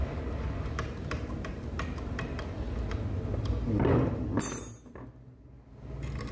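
Moped engine parts and hand tools being handled on a workbench: scattered small metallic clicks, with one loud knock about three and a half seconds in followed by a sharp ringing metal clink.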